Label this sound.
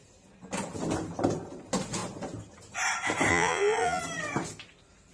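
rooster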